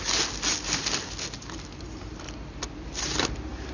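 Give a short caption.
Thin plastic carrier bags crinkling and rustling in irregular crackles as they are handled and packed with groceries.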